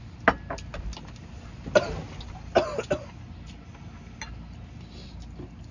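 A person coughing several times in short, harsh coughs, between about half a second and three seconds in.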